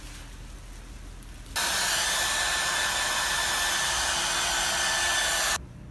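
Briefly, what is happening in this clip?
A hair dryer blowing steadily on a newborn monkey wrapped in a towel after its warming bath.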